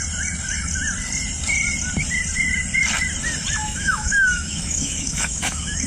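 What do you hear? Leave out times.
Birds chirping and whistling in short calls throughout, over a steady high-pitched hiss, with a few faint clicks.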